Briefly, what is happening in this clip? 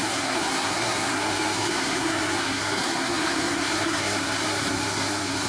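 Heavy diesel engine of a motor grader running steadily.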